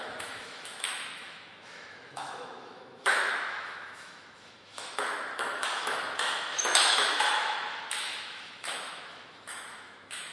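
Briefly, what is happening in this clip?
Table tennis ball struck back and forth in two rallies: a run of sharp, ringing clicks as the ball hits the paddles and the table, with a short lull between the rallies.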